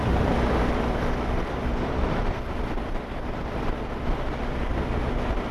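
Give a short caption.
Vehicle engine and road noise while moving at speed: a steady low rumble with a constant hum under it.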